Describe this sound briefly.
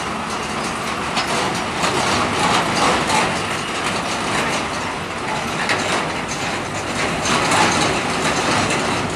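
Hino truck with an empty slatted cargo body crossing railway tracks slowly, its body and frame rattling and clanking in a dense run of knocks over the engine.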